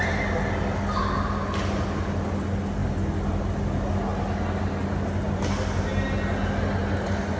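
The end of a badminton rally. Two brief shoe squeaks on the court come near the start, then a sharp racket-on-shuttlecock hit about one and a half seconds in, with another sharp knock about five and a half seconds in. A steady low hum and crowd murmur run underneath.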